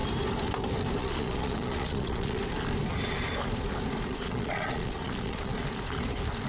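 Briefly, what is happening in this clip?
Steady wind rush and road noise on the microphone of a moving bicycle's handlebar camera, heaviest in the low end. A handful of short, sharp calls break through now and then.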